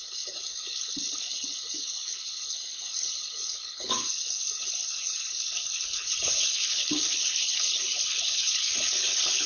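Hot oil and masala sizzling in an aluminium pressure cooker as raw mutton pieces are dropped in, a steady hiss that grows louder about six seconds in, with a few soft knocks as pieces land.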